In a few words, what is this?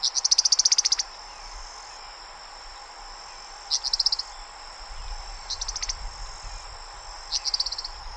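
meadowlark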